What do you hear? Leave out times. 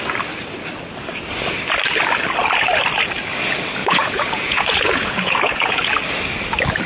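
Kayak paddle strokes in calm water.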